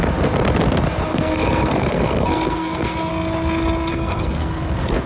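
Car driving at highway speed, heard from inside: engine, road and wind noise.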